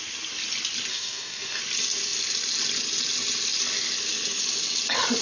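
Bathroom sink tap running, the water's rush growing louder about two seconds in, as water runs into the basin. A brief sharp sound stands out near the end.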